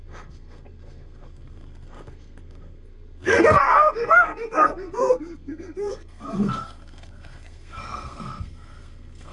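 A man yelling "ahh" in fright, loud and wavering in pitch, about three and a half seconds in, followed by short gasps and panting.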